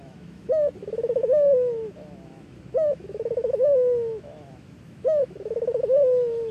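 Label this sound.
dove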